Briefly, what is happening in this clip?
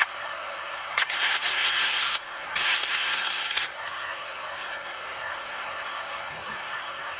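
Stick (arc) welding on a steel barrel.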